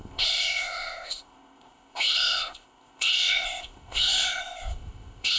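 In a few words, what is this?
cat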